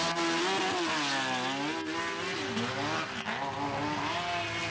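Sport ATV engines revving hard, their pitch climbing and dropping several times, with two engines sometimes heard at once.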